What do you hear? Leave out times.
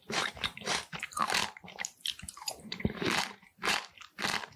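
Close-miked chewing of raw Styela plicata sea squirts: a dense run of wet, crunchy bites and chews, with louder bursts several times as fresh pieces are bitten.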